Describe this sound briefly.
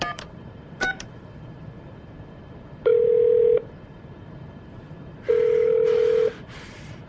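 Office desk telephone: a quick run of keypad beeps as a number is dialled.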